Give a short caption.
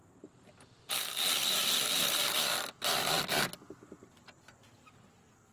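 Scattered clicks and knocks of a plastic air intake hose and its clamps being fitted by hand at the throttle body.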